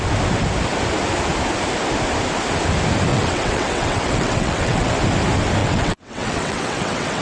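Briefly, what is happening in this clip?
Steady rush of a fast mountain river flowing over boulders, an even roar of water noise with three brief dropouts.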